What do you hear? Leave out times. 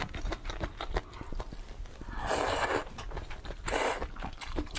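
Close-miked chewing of noodles, tofu skin and sour bamboo shoots in a spicy broth, with soft wet clicks throughout.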